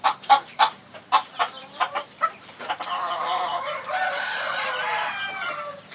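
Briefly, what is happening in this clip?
Rooster crowing several times.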